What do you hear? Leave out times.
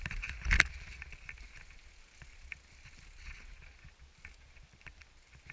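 Mountain bike rattling down a rough trail, heard from a helmet-mounted camera: wind rushing over the microphone, tyres rumbling over boards, roots and rock, and the chain and frame clattering.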